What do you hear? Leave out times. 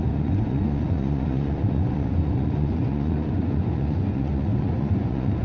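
Steady cabin roar of an Airbus A320neo in its climb after takeoff: its Pratt & Whitney PW1100G geared turbofans and the rush of air along the fuselage, heard from a seat over the wing. The noise is mostly low and even, with a faint steady hum on top.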